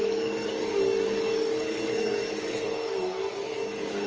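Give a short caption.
Hoover Elite Rewind upright vacuum cleaner running steadily with a motor whine, its pitch dipping briefly now and then as it is worked over the floor.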